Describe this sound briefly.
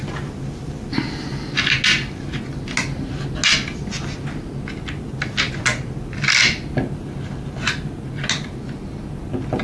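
Small screws and parts handled by hand on a plastic encoder wheel and a wooden tabletop: irregular light clicks and taps, a few sharper ones, over a faint steady low hum.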